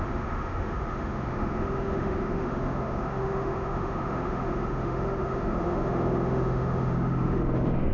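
Distant steam-hauled passenger train running along the line, heard as a steady low rumble with a faint hum. Near the end a louder rush of wind takes over.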